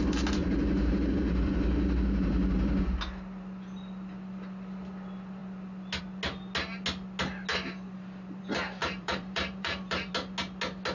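Welding arc crackling on a thin, rusty exhaust pipe, stopping about a third of the way in and leaving a steady low hum. Then light hammer taps on the welded pipe: a few single knocks, followed by a quick run of about a dozen at roughly four a second.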